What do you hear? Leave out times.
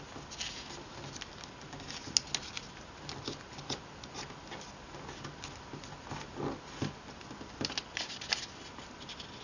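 A 15 cm square of origami paper being folded and creased by hand: many short papery rustles and scrapes as fingers press and slide along the folds.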